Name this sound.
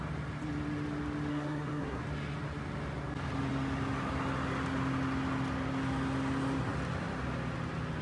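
car engine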